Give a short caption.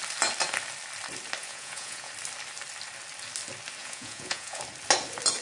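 Sliced onions sizzling steadily in hot mustard oil in a metal kadhai.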